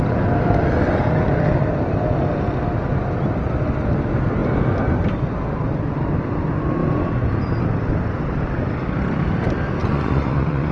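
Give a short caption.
Motorcycle running steadily while being ridden through city traffic.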